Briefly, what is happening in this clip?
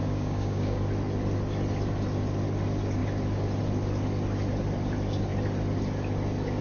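Aquarium pump running: a steady low hum with water running through the tank.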